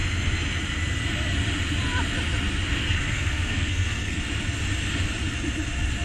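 Zipline trolley pulleys rolling fast along the steel cable: a steady whirring rush with a strong low rumble of wind on the microphone, easing slightly toward the end.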